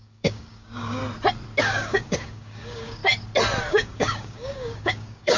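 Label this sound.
cough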